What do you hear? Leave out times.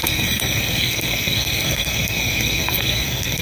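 Wood campfire crackling, with sharp irregular pops and snaps, over a steady high-pitched chorus of night insects trilling.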